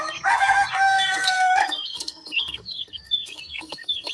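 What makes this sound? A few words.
bird chicks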